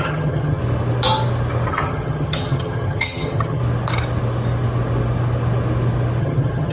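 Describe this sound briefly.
Metal spoon clinking and tapping against a bowl and a stainless-steel pot while crushed ginger and garlic are spooned out: a few scattered taps.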